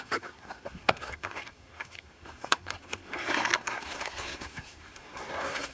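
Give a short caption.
Large leaves rustling and crackling as they are handled and fastened to a thin wooden strip, with scattered small clicks and snaps.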